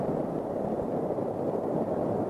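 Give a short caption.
Ruptured natural gas pipeline burning as a huge fireball, giving a steady, even rush of noise.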